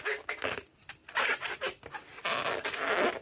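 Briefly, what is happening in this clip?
Inflated rubber balloon handled and squeezed in the hands.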